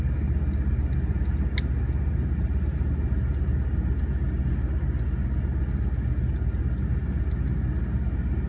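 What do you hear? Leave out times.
A steady low engine rumble at an even level throughout, heard from inside a car.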